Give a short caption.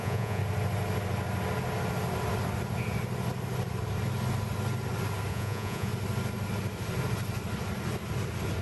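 Freight trains passing close by: a continuous rumble and rattle of railcars rolling over the rails, with the diesel locomotives of a ballast train, a Norfolk Southern SD70ACe and a GE C44-9W, running past in the later part.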